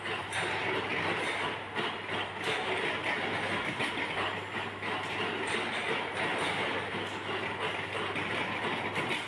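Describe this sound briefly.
Induction heating machine running under load while it heats steel rods in its copper coil: a loud, steady mechanical noise with a constant low electrical hum and irregular light clatter.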